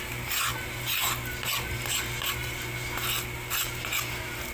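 Wooden spatula scraping and pressing cooked black sticky rice (biko) into a plastic tub, in about nine short, quick scraping strokes.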